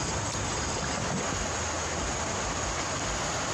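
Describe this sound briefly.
Steady rushing outdoor noise.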